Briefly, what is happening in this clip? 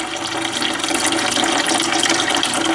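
Green antifreeze draining from the engine-block petcock of a Ford N-series tractor into a drain pan.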